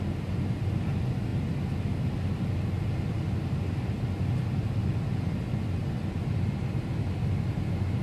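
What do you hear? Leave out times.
Steady cabin noise of a Boeing 747-8 Intercontinental in cruise: an even, low rush of airflow and engine noise.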